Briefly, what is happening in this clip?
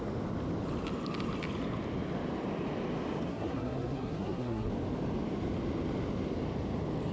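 Wind buffeting the microphone over the steady rush of surf on an open beach.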